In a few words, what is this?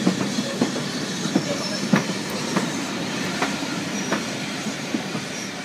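steam train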